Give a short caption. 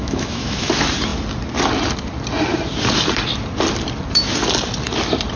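Hands pressing, squeezing and kneading pink slime studded with small plastic shell-shaped charms, giving a steady run of irregular crackles and pops.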